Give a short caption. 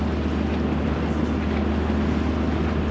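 A ship's diesel engine running with a steady low drone over an even hiss.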